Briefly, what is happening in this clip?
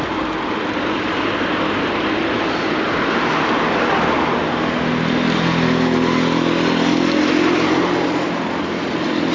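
City road traffic.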